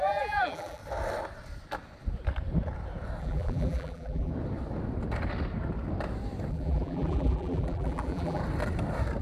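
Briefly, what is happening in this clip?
Skateboard wheels rolling on a concrete skatepark, with sharp clacks of the board popping and landing several times.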